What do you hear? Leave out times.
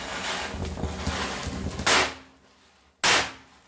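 Diwali firecrackers going off: about a dozen sharp bangs at irregular intervals, some in quick pairs and triples.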